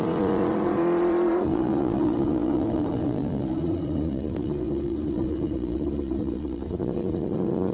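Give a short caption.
Aprilia Tuono V4 1000 APRC's V4 engine through an aftermarket Arrow GP exhaust, ridden through the gears.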